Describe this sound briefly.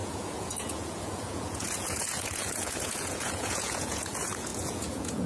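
Plastic packaging and a plastic bottle being handled.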